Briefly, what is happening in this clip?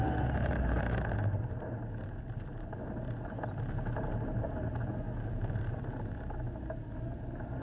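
Steyr-Puch Haflinger's air-cooled flat-twin engine running under load on a steep, rutted dirt climb, heard from on board, its pitch rising and falling a few times.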